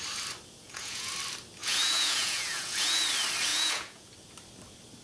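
Cordless drill driving a screw in three bursts: two short ones, then a run of about two seconds in which the motor's whine falls in pitch and jumps back up twice.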